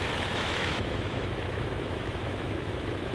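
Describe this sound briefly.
Avro Lancaster's Merlin V12 piston engines running on the ground: a loud, steady, deep propeller-engine drone with a low hum underneath.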